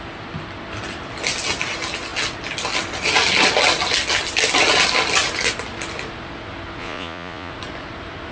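Plastic snack wrapper crinkling and crackling as it is handled and opened by hand: a dense run of crackles that builds about one and a half seconds in and dies down after about six seconds.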